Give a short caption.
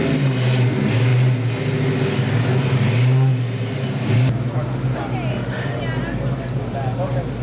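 Fox-body Ford Mustang V8 engines running with a steady low exhaust rumble, revving up a few times as the cars move around the lot.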